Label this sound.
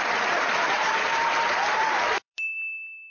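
applause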